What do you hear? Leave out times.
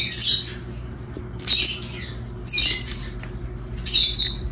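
Russian tortoise biting and chewing lettuce: short, crisp crunches at irregular intervals, sometimes several in quick succession, over a low steady hum.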